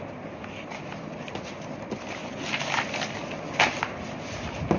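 Sheets of paper being handled and slid across a wooden desk: a few faint rustles and soft taps in the second half.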